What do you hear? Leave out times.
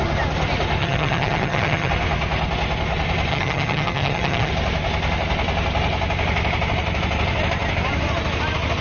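Wooden river boat's engine running steadily, a loud, fast, even pulsing that does not let up.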